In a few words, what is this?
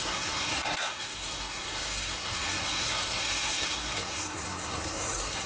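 frying food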